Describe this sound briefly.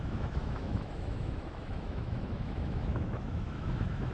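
Wind from the glider's airspeed buffeting the microphone of a wing-mounted camera on a hang glider in flight: a steady, gusty low rumble.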